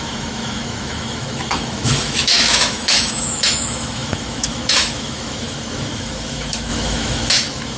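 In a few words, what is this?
clicks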